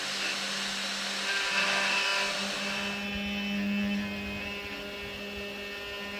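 Sainsmart Genmitsu 3020 Pro Max desktop CNC engraving an aluminium bar with a pointed engraving bit, taking light, slow passes. The spindle runs with a steady whine and hum, and the bit cutting the metal adds a hiss over it.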